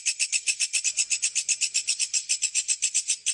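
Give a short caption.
Walang kecek, a bush cricket (katydid), calling: a steady train of rapid, even, high-pitched pulses.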